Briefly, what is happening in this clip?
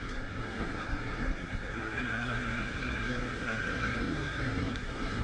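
KTM 300 EXC two-stroke dirt bike engine being ridden hard, its pitch rising and falling as the throttle is worked.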